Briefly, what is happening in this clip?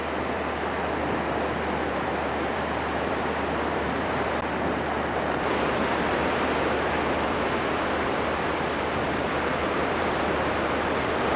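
Gentle surf washing up a flat sandy beach: a steady, unbroken rush of water.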